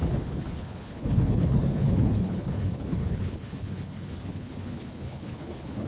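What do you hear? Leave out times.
Heavy rain falling steadily.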